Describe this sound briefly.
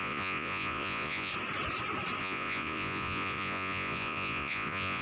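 A steady faint mechanical whir with a few sharp clicks, four in all.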